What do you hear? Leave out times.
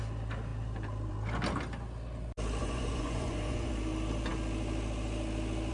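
Diesel engine of a JCB 3DX backhoe loader running steadily while it loads mud, with scattered knocks and clanks throughout.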